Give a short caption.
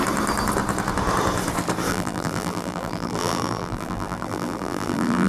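Yamaha PW50's small two-stroke single-cylinder engine running under throttle.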